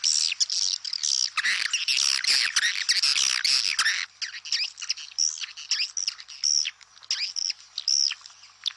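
Many edible-nest swiftlets calling at their nests: a dense chorus of overlapping twittering chirps for about the first half, thinning to separate high chirps after that.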